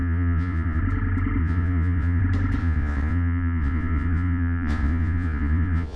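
Honda Africa Twin's parallel-twin engine running steadily at low revs, with regular faint clicks. About six seconds in it gives way to wind noise on the microphone.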